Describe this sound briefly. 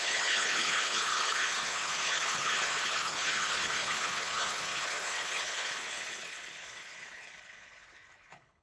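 Electric jigsaw cutting a straight kerf into a soft wood board, the first edge of a notch.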